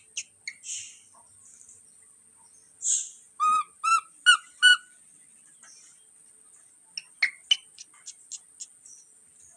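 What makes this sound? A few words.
monkey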